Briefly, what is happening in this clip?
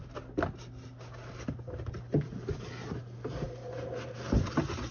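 Cardboard lens packaging being handled: the inner box scraping and sliding out of its outer carton, with rustling and a few light knocks and taps. A faint steady low hum runs underneath.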